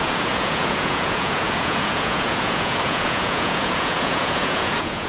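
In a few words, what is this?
stream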